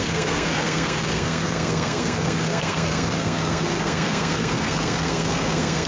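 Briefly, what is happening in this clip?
Steady, even hiss of water, like rain on a surface, with a steady low hum underneath.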